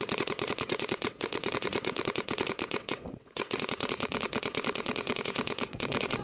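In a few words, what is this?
paintball marker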